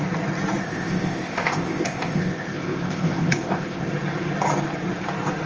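Metal spoon scraping and clicking against the inside of an aluminium kadai as spices are stirred, a few sharp clicks over a steady low hum.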